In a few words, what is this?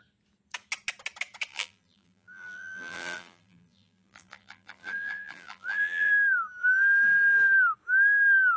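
parrot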